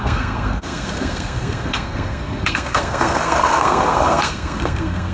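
Skateboard wheels rolling over concrete, with several sharp clacks of the board; the loudest clack comes near the end.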